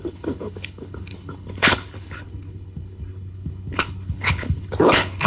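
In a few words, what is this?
puppy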